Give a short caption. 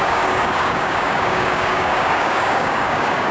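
Steady jet roar from an Airbus A320-214's CFM56 turbofan engines on final approach, an even rushing noise with faint steady tones under it.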